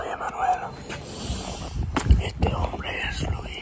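A man's voice speaking softly and indistinctly right at the phone's microphone, with a few short knocks of the phone being handled.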